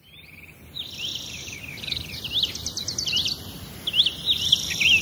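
Birds singing: quick, repeated chirping whistles that rise and fall, with a high, steady trill twice, beginning just under a second in.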